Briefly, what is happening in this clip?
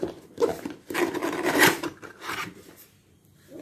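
A cardboard drone box being handled and opened by hand.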